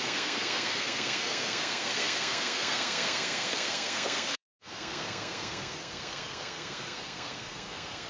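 A waterfall in full flood close by: a steady, loud rush of falling water and spray. The sound cuts out completely for a moment about four and a half seconds in, then carries on.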